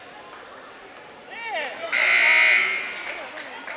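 Gymnasium buzzer sounding once, a steady loud buzz lasting a little under a second, about two seconds in.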